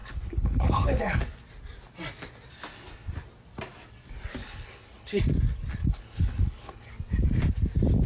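A man breathing hard and grunting in rough bursts through a set of burpees. The bursts come thick and fast in the last few seconds.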